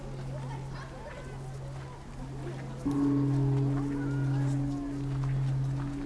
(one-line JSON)
{"title": "nikkō, tōshō-g shrine, walkway", "date": "2010-08-22 16:35:00", "description": "moving on the walkway from the shrine approaching the monk temple listening to the temple bell coming closer\ninternational city scapes and topographic foeld recordings", "latitude": "36.76", "longitude": "139.60", "timezone": "Asia/Tokyo"}